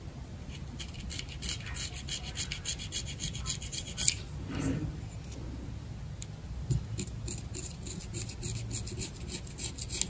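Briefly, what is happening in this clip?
Reed knife scraping the cane at the tip of an oboe reed over a plaque, in tiny, light strokes that thin the reed: faint quick scratches in clusters.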